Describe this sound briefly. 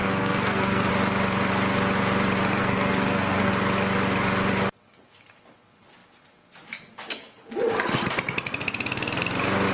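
A walk-behind lawnmower's small engine runs steadily at an even speed.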